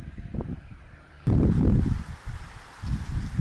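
Gusty wind buffeting the camera microphone: an uneven low rumble, with its loudest blast about halfway through.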